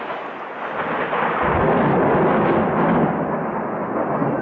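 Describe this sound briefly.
Thunder after a lightning flash.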